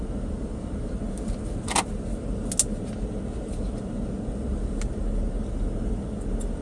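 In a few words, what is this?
pickup truck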